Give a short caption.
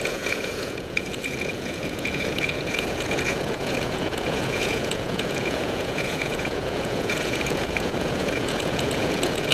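Skis running and scraping over packed snow during a downhill run.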